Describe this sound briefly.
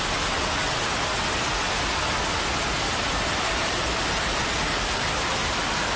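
A loud, steady wash of noise made by dozens of video soundtracks playing over each other at once, so dense that no single sound stands out.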